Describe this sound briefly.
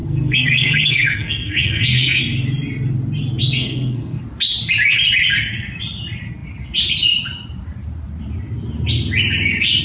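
Red-whiskered bulbul singing.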